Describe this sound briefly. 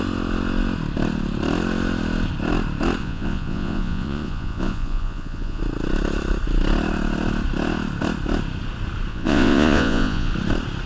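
Honda CRF450 dirt bike's four-stroke single-cylinder engine running under the rider.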